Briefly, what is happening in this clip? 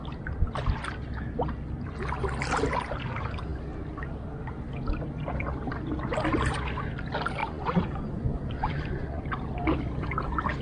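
Water splashing and lapping around a small wooden canoe as it is poled and paddled, with scattered short splashes and knocks.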